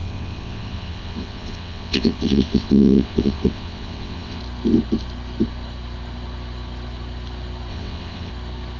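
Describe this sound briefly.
Hard disk drive with corrupted firmware powering up.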